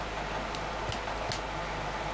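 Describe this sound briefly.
Light hammer taps driving glued wooden wedges into the slotted ends of wedged tenons. A few scattered taps come first.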